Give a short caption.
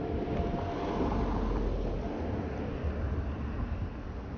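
Wind and road rumble while riding an electric kick scooter, the tyres passing from asphalt onto paving bricks as it slows.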